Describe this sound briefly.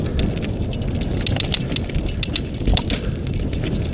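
Mountain bike descending rough dirt singletrack: a steady rumble of tyres on the dirt, with irregular sharp clicks and rattles, some in quick clusters of two to four, as the bike jolts over roots and rocks.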